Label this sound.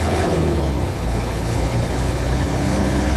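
bus engine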